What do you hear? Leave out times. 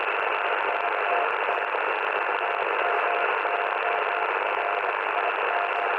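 Morse code (CW) received on the 40 m band through a Yaesu FT-80C shortwave transceiver's speaker: a single tone of about 700 Hz keyed in dots and dashes over steady band hiss.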